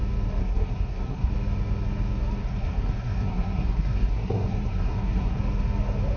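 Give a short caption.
Ambient drone: a steady low rumble under several held tones.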